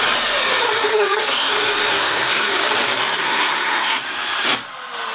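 Electric drill driving a 2 1/8-inch hole saw through a pine board, cutting steadily for about five seconds. The saw then breaks free of the wood and the drill runs on with a falling pitch.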